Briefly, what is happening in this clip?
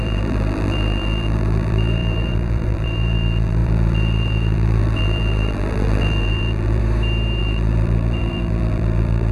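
The power unit of a Genie Z-45/25 articulating boom lift runs steadily while the boom is worked.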